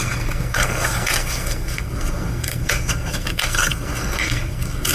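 Scissors cutting a dried acrylic paint skin: a few faint, sparse snips and clicks.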